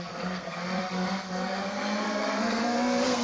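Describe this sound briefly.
Competition car engine at full throttle, revving up through the gears with a drop in pitch at each shift and growing louder as it nears.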